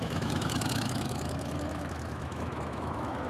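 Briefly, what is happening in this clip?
Cars driving off one after another and accelerating past, their engines revving up through the gears in repeated rising sweeps of pitch that drop back at each shift.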